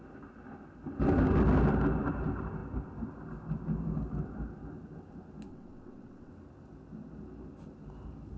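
A thunderclap about a second in, followed by rumbling thunder that fades over the next few seconds.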